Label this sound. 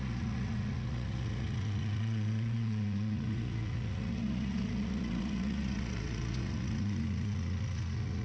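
lawn mower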